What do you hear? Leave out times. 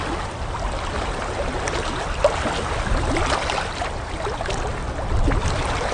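Dental suction and air equipment hissing with a watery gurgle, swelling in several bursts.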